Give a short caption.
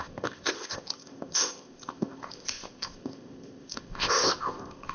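Close-up crunching and chewing as a whole crab's body and legs are bitten into, the shell cracking in many irregular sharp crackles, with a few longer wet sucking and slurping stretches in between.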